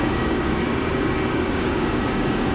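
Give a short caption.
Hyundai-WIA L400C CNC turning center running with a steady mechanical hum carrying several constant tones.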